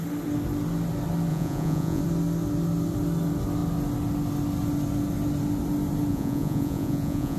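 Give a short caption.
Motor cruiser's inboard engines running steadily underway, a loud low drone with a slow regular throb, heard from the enclosed helm.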